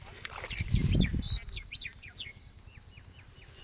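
Birds calling, with many short high chirps and a run of about five quick falling chirps past the middle. A brief low rumble about a second in is the loudest sound.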